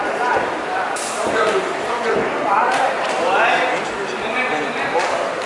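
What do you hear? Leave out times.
Boxing-match crowd: several voices shouting and calling out over one another in a large hall.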